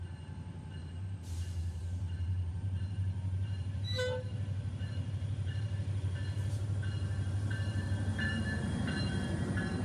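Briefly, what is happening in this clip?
Tri-Rail diesel commuter train pulling into the station: a steady low diesel engine drone that grows louder as it approaches.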